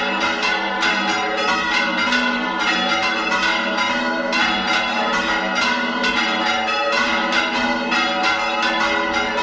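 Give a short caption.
Several church bells rung by hand in the bell tower, heard close up.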